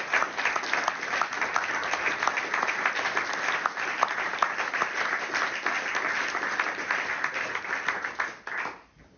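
Audience applauding, many hands clapping steadily; the applause dies away quickly about eight and a half seconds in, leaving quiet room tone.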